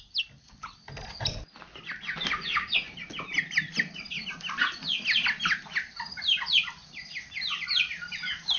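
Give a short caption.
A flock of chickens clucking and calling, many short calls overlapping, with a few sharp knocks in between.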